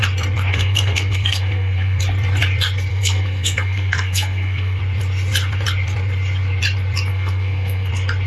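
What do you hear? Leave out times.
Metal spoon scraping and tapping inside a cooked marrow bone as the marrow is dug out: irregular small clicks and scrapes, over a steady low hum.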